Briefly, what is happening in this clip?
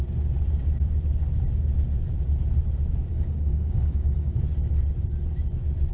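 Mercedes-Benz coach engine running steadily at cruising speed, a low rumble heard from inside the passenger cabin, with road noise.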